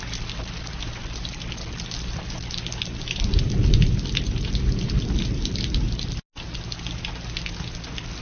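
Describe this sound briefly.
Steady rain falling, a dense patter of drops.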